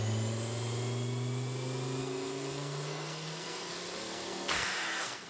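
Turbocharged VW 07K 2.5-litre five-cylinder under full load on a dyno at 18 psi of boost, its revs and the Garrett turbo's whistle rising steadily. About four and a half seconds in, a loud hiss lasting about half a second as the boost coupler on the compressor outlet blows off, and the revs then fall away.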